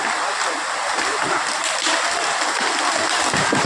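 Steady rushing of a swollen, muddy river in flood, with faint voices of people nearby.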